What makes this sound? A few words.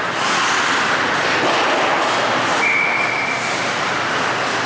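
whistle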